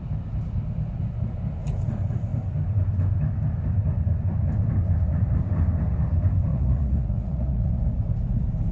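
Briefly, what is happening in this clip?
Interior sound of a moving tram.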